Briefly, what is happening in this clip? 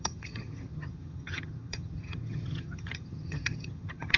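Irregular light metallic clicks and taps of a wrench and air-line fittings being handled and threaded into an air-suspension leveling valve.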